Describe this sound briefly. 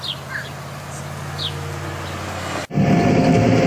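A car engine idling low and steady with a few faint bird chirps.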